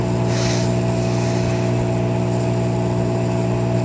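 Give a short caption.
Steady low electrical hum.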